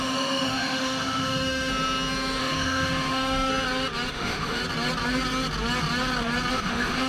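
Polaris snowmobile engine running at steady high revs while the sled skims across open water, its pitch starting to waver up and down about four seconds in.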